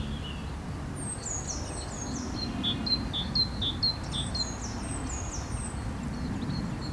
Shillingstone, Dorset, UK - Biplane and farmyard animals.
Farmyard ambiance in early spring.
Blandford Forum, Dorset, UK, 3 April